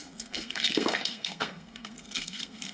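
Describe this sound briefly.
A utility knife cuts into a scored bar of dry soap and snaps off its small cubes with a crisp crunching and crackling.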